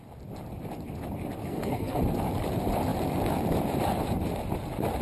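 Rustling and footfalls of someone running through grass and weeds, with wind buffeting the body-worn microphone, growing louder over the first two seconds. Two sharp knocks come near the end.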